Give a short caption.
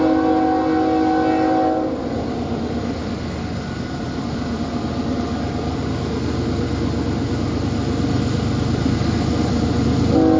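Approaching diesel locomotive, its engine rumble growing louder as it nears.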